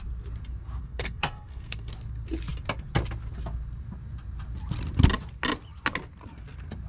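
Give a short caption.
Irregular knocks, clanks and clinks of hand-tool demolition work on rotted framing boards.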